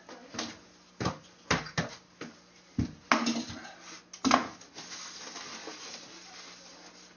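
A string of clattering knocks and thuds as the roll of paper underlayment is handled and set down on the subfloor, the loudest about four and a half seconds in. After that comes a steady rustle of the paper sliding and unrolling across the floor.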